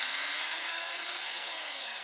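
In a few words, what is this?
power tool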